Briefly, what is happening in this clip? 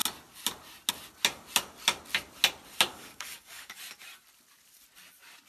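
A hand tool working bamboo.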